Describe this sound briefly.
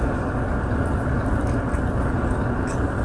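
Steady low rumble of a car's cabin with the engine running, unchanging throughout.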